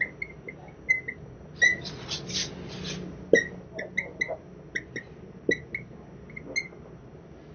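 Whiteboard marker squeaking across the board as words are written: an irregular string of short high squeaks, with a brief hiss about one and a half seconds in.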